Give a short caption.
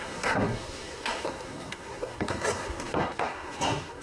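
Scattered clicks, knocks and clunks of steel tubes and tools being handled in a cramped car footwell.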